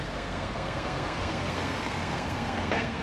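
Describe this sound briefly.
Town-centre street ambience: a steady wash of distant traffic and passers-by.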